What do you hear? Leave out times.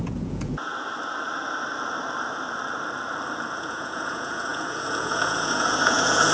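Car in motion heard from inside the cabin.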